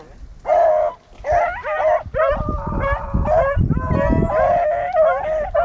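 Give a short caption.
Rabbit dogs baying and yelping in a running chase.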